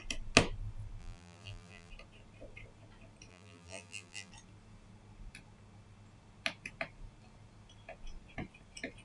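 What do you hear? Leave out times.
Small repair tools clicking and tapping on a Samsung Galaxy A52s 5G phone during screen repair work: scattered light ticks at uneven spacing.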